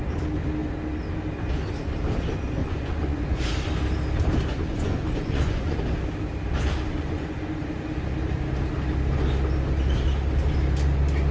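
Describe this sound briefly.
Scania bus on the move: steady engine and road noise with occasional sharp rattles.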